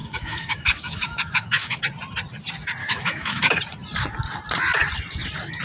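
A puppy panting, with many short scuffs and clicks as it moves about and tugs on dry dirt ground; a few louder clicks come in the second half.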